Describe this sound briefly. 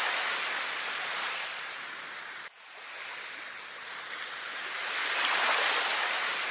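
Small sea waves washing up on a sandy beach.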